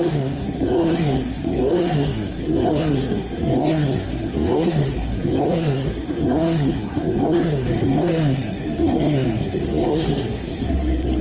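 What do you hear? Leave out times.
Honda CBR1000RR-R Fireblade superbike's inline-four engine being warmed up.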